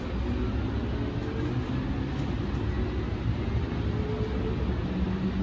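Siemens light rail vehicle running on the track, heard from inside the driver's cab: a steady low rumble of wheels and motors, with a faint whine slowly rising in pitch as the train picks up speed.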